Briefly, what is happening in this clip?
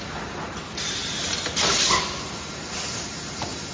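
Automatic PET bottle blow-moulding machine running.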